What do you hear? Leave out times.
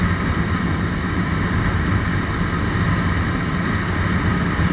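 Lifan KPR150's single-cylinder engine running steadily at high revs at sustained high speed, mixed with heavy wind rush over the microphone.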